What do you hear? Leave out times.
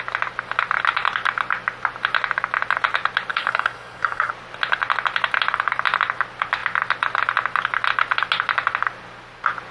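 Fast typing on a lubed TX66 custom mechanical keyboard: a dense, continuous stream of key clicks.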